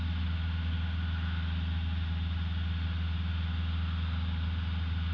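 Cessna 172's piston engine and propeller running steadily in flight, a loud, unchanging drone heard inside the cabin.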